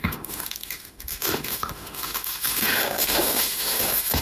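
Plastic shrink wrap being nicked, torn and peeled off a Blu-ray box: crinkling and crackling with scattered sharp snaps, the sharpest about one and a half seconds in.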